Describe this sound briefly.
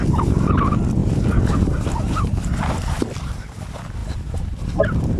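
Scattered short, high animal calls and chirps over a loud, steady low rumble.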